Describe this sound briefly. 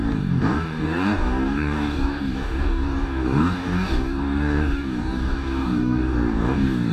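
Motocross dirt bike engine recorded on board, revving hard and falling back again and again as the rider accelerates, shifts and rolls off for corners.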